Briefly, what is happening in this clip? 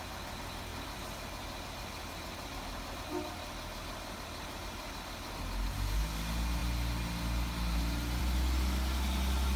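Iarnród Éireann diesel multiple unit pulling into the platform, its wheels rumbling and knocking over the rail joints.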